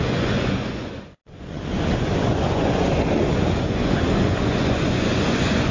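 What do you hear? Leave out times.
Heavy surf breaking over a rocky reef and pouring off it in white cascades: a steady, dense rush of waves, with wind buffeting the microphone.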